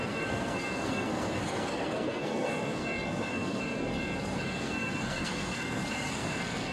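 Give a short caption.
Intermodal container train's well cars rolling past close by at speed: a loud, steady rumble and clatter of steel wheels on the rails, with a steady high-pitched ringing tone over it.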